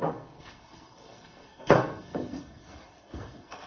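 A few knocks and bumps, the loudest a sharp bang about two seconds in.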